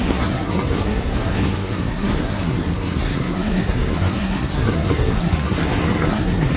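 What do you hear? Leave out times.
Airflow rushing over the microphone of a camera mounted on a hang glider's wing in flight: loud, steady wind noise that surges unevenly up and down.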